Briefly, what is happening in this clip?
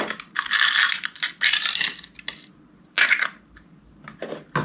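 Clear slime being squished, folded and stretched by hand.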